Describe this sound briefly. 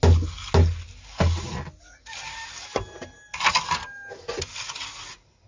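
Irregular knocking, clattering and scraping of objects being handled.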